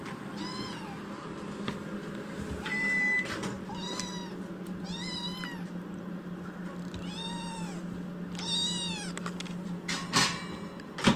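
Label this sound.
kitten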